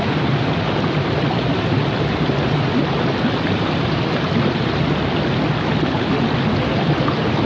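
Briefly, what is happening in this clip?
The Virgin River flowing: a steady, even rush of moving water that does not change.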